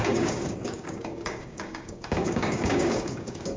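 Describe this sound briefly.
Rapid flurries of short jabs landing on a heavy bag, thudding in quick succession. There are three bursts.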